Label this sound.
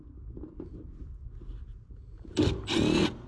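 cordless drill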